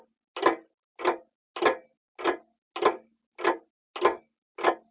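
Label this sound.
knocks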